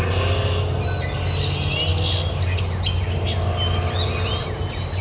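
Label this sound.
wild turkey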